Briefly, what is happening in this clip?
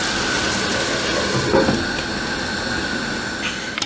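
Chicken, tomatoes, onion and peppers sizzling in a nonstick frying pan while a silicone spatula stirs them, with a few sharp taps of the spatula on the pan.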